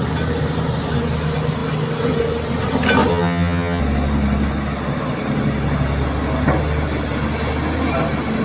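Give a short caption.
Kobelco hydraulic excavator's diesel engine running steadily under work, with a few short thuds and knocks as buckets of soil are dumped into a dump truck's steel bed.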